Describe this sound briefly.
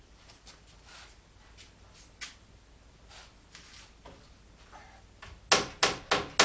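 Wooden spar being knocked into place against a plywood camper wall.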